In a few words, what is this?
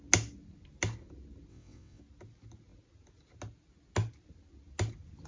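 plastic case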